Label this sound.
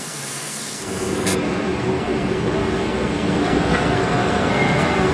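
grinding machine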